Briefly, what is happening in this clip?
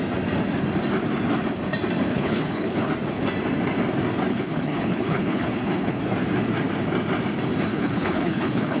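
CSX freight train rolling past close by: a steady loud rumble of the freight cars' steel wheels on the rails, with scattered clicks from the wheels over the track.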